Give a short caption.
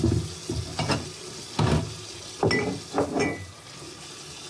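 Kitchen tap running steadily into a sink.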